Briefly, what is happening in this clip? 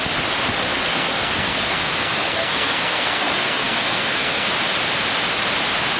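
Iguazu Falls pouring into its gorge: a loud, steady rush of falling water.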